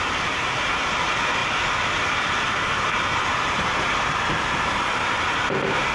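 Steady rushing of a fast-flowing river. About five and a half seconds in, a short, loud double sound cuts in briefly.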